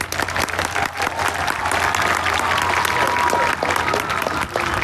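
Audience in stadium stands clapping and applauding: many sharp, irregular individual claps over a thinner wash of applause that slowly dies down.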